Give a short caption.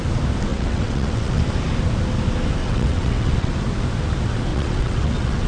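Wind buffeting the microphone outdoors, a steady low rumble with no distinct events.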